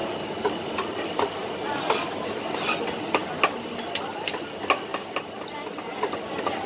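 Light clinks and taps of utensils against plates and containers, many in quick irregular succession, over a steady background din.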